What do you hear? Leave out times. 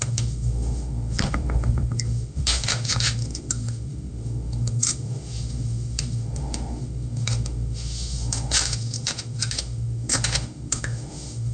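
Scattered small clicks and taps of hands handling a small RC car's motor plate and a hex driver while the motor screws are tightened.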